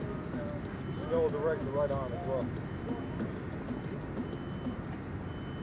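Outdoor ambience: a steady hum of traffic noise, a voice heard briefly about a second in, and a faint high beep repeating about once a second like a vehicle's reversing alarm.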